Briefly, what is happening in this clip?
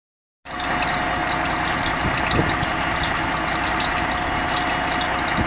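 A double-decker bus's rear-mounted diesel engine idling steadily.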